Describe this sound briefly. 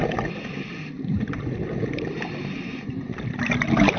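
Underwater water noise heard through a submerged camera housing.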